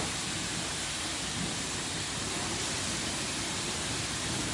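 Steady hiss of a high-pressure car-wash wand spraying rinse water over a car.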